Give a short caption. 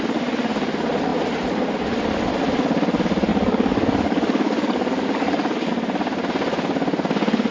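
UH-60 Black Hawk helicopter hovering overhead, its rotor and turbine noise loud and steady.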